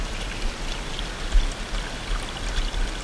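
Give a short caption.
Shallow creek water trickling and running over rocks in a steady wash.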